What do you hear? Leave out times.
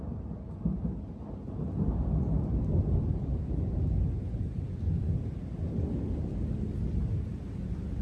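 Thunder.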